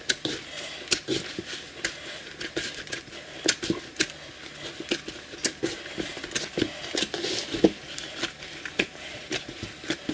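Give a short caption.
Hands mixing and kneading flour-and-water dough in a wooden bowl: faint, irregular soft squelches, pats and taps of dough and fingers against the bowl.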